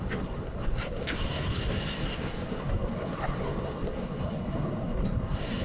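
Boat motor running steadily at trolling speed with water sloshing along the hull, and a few short bursts of hiss.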